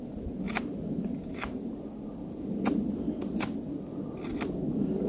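Knife blade carving a birch stick: a short, sharp scraping stroke about once a second.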